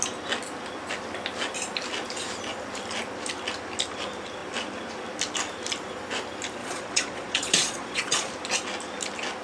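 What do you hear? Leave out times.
Two people eating instant noodles with forks from steel plates: frequent short clicks and scrapes of the forks on the plates, mixed with chewing and slurping of the noodles. A faint steady hum runs underneath.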